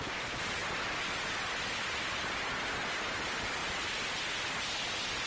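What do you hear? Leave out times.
Heavy wind noise on the microphone of a camera on a motorcycle at high speed.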